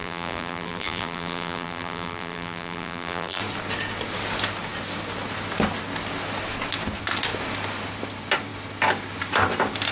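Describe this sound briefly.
Scattered metal clunks and clicks as an oil burner is fitted back onto the boiler's mounting flange and secured.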